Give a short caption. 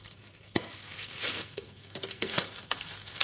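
Kitchen handling sounds.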